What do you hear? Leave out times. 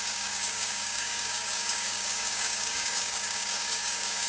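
Old belt-driven metal lathe running steadily, its chuck and workpiece spinning: a constant hum with a thin steady whine over a mechanical hiss.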